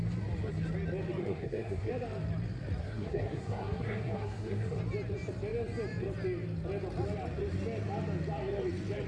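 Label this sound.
race car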